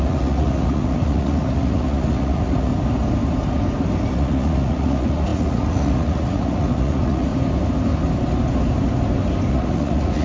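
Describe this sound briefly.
Steady low roar of a commercial kitchen stove under pots of boiling water, with a few faint clinks of utensils.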